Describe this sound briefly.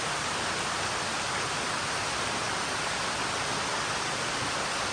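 Small mountain stream rushing over rocks, a steady even rush of water.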